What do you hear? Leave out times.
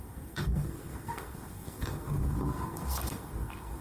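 Handling noise from knitting by hand: a few faint, scattered clicks and soft knocks as yarn is worked onto a wooden knitting needle.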